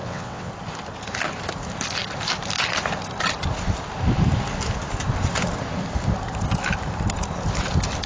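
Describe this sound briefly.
Wood fire crackling inside a steel camping wood stove.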